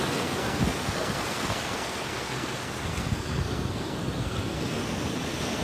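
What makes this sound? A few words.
ocean surf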